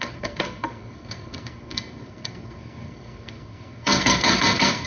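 Wooden spoon clicking and scraping against a frying pan as stir fry is tossed in sauce, then about six quick, loud taps of the spoon on the pan near the end, with the pan ringing.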